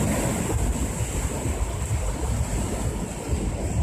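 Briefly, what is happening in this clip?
Small sea waves breaking and washing up a sandy shore.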